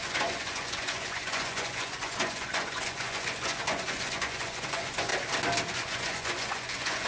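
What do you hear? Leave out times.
Rain falling on a tin roof: a steady patter with many irregular louder drops striking the metal.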